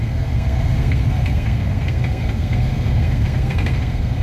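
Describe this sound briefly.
Cabin noise inside a moving bus.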